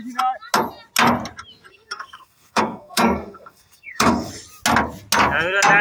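Hand hammer striking a spanner held against a fitting on the gear end of a ZS1115 diesel engine, to break it loose. About eight sharp metal-on-metal blows, mostly in quick pairs, each with a short ring.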